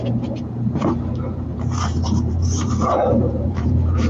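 Trading cards in a small stack being shuffled and slid against each other by hand: soft scraping with a sharp click about a second in and a louder rustle about three seconds in.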